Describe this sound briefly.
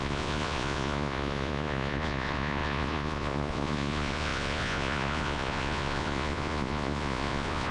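SODI RT10 rental go-kart engine running hard, heard from the onboard camera as loud, steady engine and wind noise. Its pitch rises and falls gently as the kart speeds up and slows.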